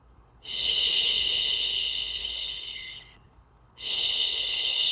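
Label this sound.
shushing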